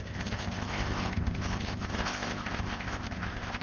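Steady crackling, rustling noise close to the microphone, with a low rumble underneath. It starts suddenly at the beginning and covers the field sounds.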